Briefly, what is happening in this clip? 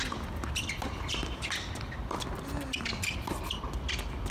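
Tennis ball struck by rackets and bouncing on the court during play, a series of sharp pops scattered throughout.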